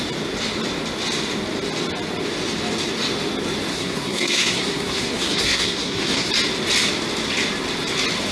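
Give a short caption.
Motorized curtain track drawing a sheer curtain closed.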